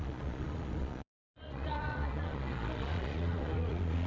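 Road traffic: a steady rumble of cars and motorbikes going past. The sound drops out completely for a moment just after a second in, then the traffic resumes.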